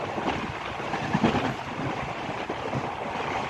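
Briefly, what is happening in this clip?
Passenger train carriage rolling along the rails, heard through an open window: a steady rumble and rush of air, broken every so often by sharp clacks of the wheels over rail joints and points.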